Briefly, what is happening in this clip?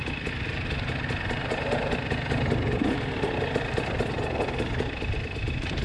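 Dirt bike engine running and revving as the bike is ridden up a narrow dirt trail, the pitch rising and falling with the throttle.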